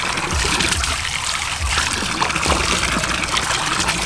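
Wet chives handled in a stainless steel bowl: a steady watery trickling and dripping with many small crackles of leaves rubbing.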